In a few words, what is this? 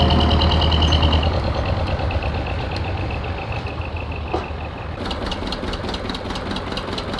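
tractor engine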